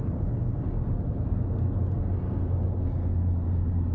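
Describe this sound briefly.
A car's engine and tyre noise heard from inside the cabin while driving: a steady low drone.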